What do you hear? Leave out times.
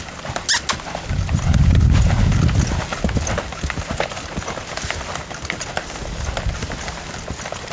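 Hoofbeats of a saddled Paint mare moving around a dirt round pen: a steady rhythm of soft thuds on the loose footing.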